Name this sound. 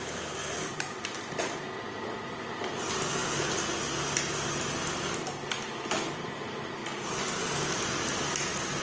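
sewing machine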